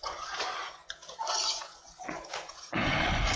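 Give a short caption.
Bench handling noises as a laptop is turned over on a workbench.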